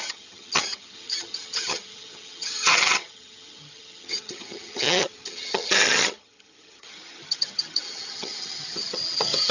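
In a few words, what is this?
power drill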